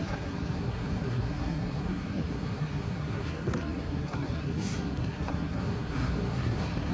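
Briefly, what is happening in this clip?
Steady low rumble of a vehicle running.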